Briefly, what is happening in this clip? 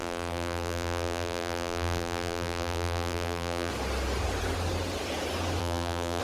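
Whitewater river rushing steadily, with an uneven low rumble underneath.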